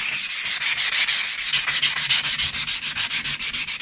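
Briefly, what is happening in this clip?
320-grit sandpaper rubbed by hand in rapid, even back-and-forth strokes along a belt grinder's metal platen, smoothing it.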